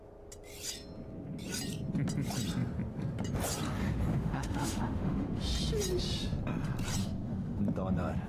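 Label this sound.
metal clinks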